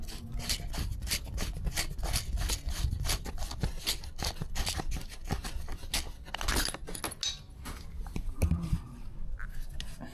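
Top cap of a 26 mm Chinese carburettor being unscrewed by hand: a fast run of small scratchy clicks and scrapes from the cap's threads and fingers on metal, with a louder scratchy rustle about seven seconds in.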